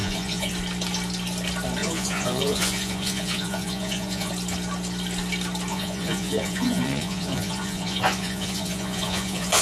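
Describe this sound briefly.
A steady low hum, with a few sharp clicks and scrapes of a cardboard box being handled and cut open with a knife.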